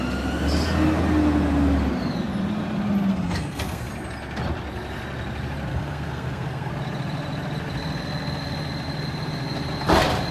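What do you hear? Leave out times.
Natural-gas Peterbilt side-loading garbage truck running while its automated arm lifts and empties wheeled bins: a hydraulic whine rises and falls as the arm moves, and several sharp bangs come as bins knock against the hopper.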